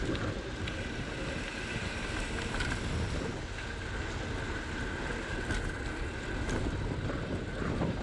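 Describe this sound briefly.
Wind buffeting the microphone of a moving bicycle, a steady low rushing rumble, with a few sharp clicks scattered through.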